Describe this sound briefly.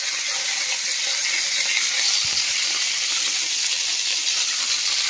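Seasoned chicken breasts frying in hot oil in a cast-iron skillet.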